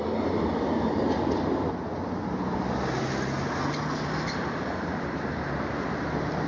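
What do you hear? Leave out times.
Trams running past on city street track, a steady rumble of steel wheels on rail from CAF Urbos 3 low-floor trams and an older Ganz articulated tram, mixed with street traffic.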